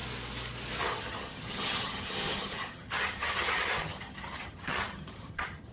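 Rustling and handling noises that swell and fade several times as a hairbrush is fetched and picked up, with two sharp knocks near the end.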